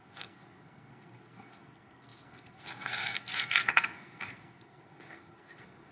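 A knife scraping around the inside of a metal cake tin, against the baking-paper lining, to loosen a baked cake. It comes as short scratchy strokes, loudest and busiest for about a second in the middle.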